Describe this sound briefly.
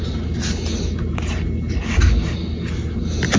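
Baseball cards being thumbed through by hand: card stock sliding and rustling against the stack, with scattered sharp taps and clicks as cards are moved and set down on a wooden desk, over a steady low hum.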